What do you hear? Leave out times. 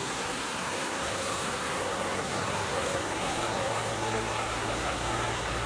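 Diesel tractor engine running hard under load while dragging a harrow through ploughed soil.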